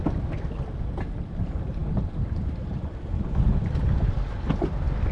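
Wind buffeting the microphone aboard a boat: a low, uneven rumble, with a few faint clicks.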